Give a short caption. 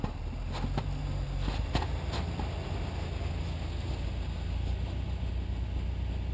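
Jeep Wrangler's engine running low and steady as the Jeep crawls up a steep snow bank.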